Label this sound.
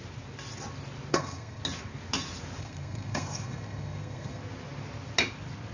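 stirring spoon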